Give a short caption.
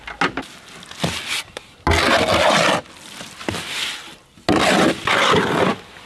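Water sloshing in a bucket as fieldstones are scrubbed clean.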